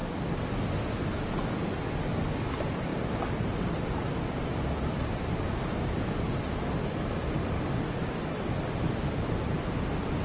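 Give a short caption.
Steady rushing outdoor noise that does not change, with no separate knocks, calls or voices.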